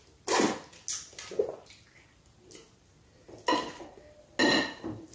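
Close-miked eating of wheat fufu and banga soup by hand: a string of separate wet mouth smacks and chewing noises, with a few sharp knocks among them. The loudest comes about four and a half seconds in.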